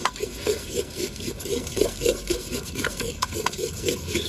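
A steel spoon stirring and tossing a puffed-rice bhel puri mixture in a stainless steel bowl: rhythmic scraping and rustling at about three strokes a second, with a few sharp clinks of spoon on steel.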